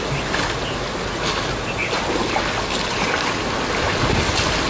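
Water sloshing and splashing as young Asian elephants wade and play in a shallow muddy pool, with short splashes scattered through a steady rushing background noise.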